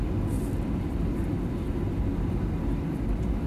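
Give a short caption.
Airbus A320-200 cabin noise on descent, heard from a window seat by the engine: a steady, deep rumble of the engines and rushing air, with a faint steady high tone running through it.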